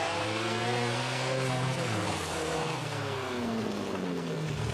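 Off-road rally 4x4's engine revving hard as it drives through mud, its pitch falling about two seconds in and rising again near the end, over a loud steady hiss.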